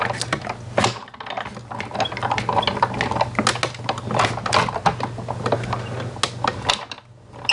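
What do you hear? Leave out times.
Big Shot manual die-cutting machine being hand-cranked, with a plate sandwich and a metal Framelits die pressing through the rollers to cut paper: irregular clicks and crackles.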